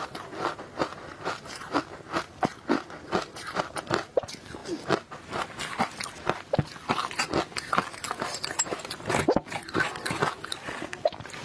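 Close-miked crunching and chewing of mouthfuls of powdery ice coated in matcha powder, a quick irregular run of crisp crunches, several a second.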